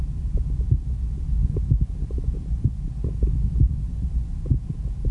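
A woman's heartbeat heard through an MD One stethoscope on her chest: repeated low thuds over a steady low rumble.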